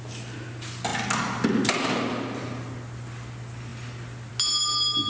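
Knocks and rustling picked up through a church's sound system, which carries a steady low hum, as the lectern microphone is handled. About three-quarters of the way in, a steady high ringing tone starts suddenly and holds.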